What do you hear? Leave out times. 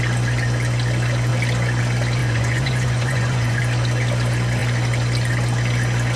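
Water trickling and splashing in a saltwater aquarium sump, steady throughout, over a constant low hum.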